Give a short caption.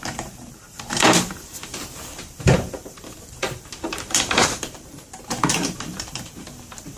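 Multimeter test probes and their leads being handled on a wooden desk: scattered light clicks, taps and rustles.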